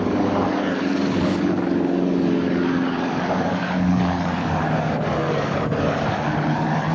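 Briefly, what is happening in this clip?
Helicopter engine and rotor noise.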